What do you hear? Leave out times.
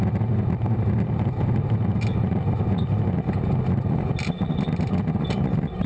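Off-road vehicle's engine running steadily at trail speed, loud and close, with scattered clicks and rattles from riding over the rough dirt trail.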